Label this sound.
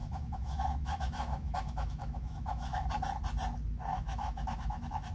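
chalk pencil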